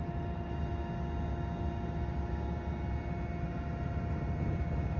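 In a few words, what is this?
aircraft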